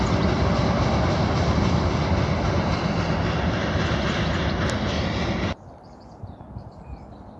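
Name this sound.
freight train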